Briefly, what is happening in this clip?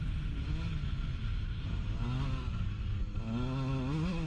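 1989 Suzuki RM125's two-stroke single-cylinder engine being ridden hard, heard close from the bike. Its pitch climbs and drops again and again through throttle and gear changes.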